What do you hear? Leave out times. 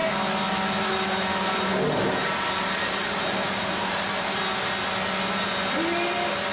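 Electric wind-effect blowers running steadily: a constant rush of air with a low motor hum.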